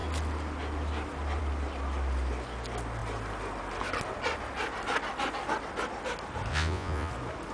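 Central Asian Shepherd dog panting, with a quick run of short sharp breaths from about halfway through, over a low steady rumble.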